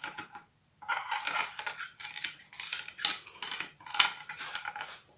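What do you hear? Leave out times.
A thin metal stick stirring a runny, bubbly slime-glue mixture in a glass baking dish, making dense wet, sticky clicks in bursts with a few short pauses.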